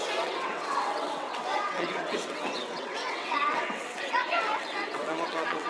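Indistinct chatter of several people's voices, no clear words, continuing throughout.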